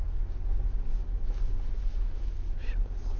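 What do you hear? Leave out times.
Nissan Patrol's non-turbo six-cylinder engine pulling at low revs in first gear, heard from inside the cabin, as the SUV climbs a rocky slope in light four-wheel drive without the differential lock.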